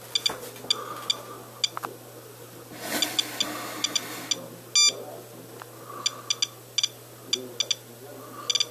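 SOEKS radiation dosimeter chirping at irregular intervals, about two short high-pitched chirps a second, with a few longer beeps, one at the start and one about four and a half seconds in. Each chirp is a detected count. The rate is high, which the owner takes for Fukushima fallout at about ten times background. A brief hiss of noise comes in the middle.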